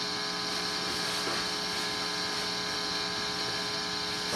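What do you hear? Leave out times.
Steady electrical mains hum with a buzzy stack of overtones.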